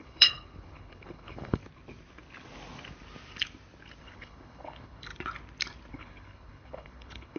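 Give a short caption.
A person chewing a mouthful of spicy stir-fried instant noodles: faint, soft mouth sounds with scattered small clicks.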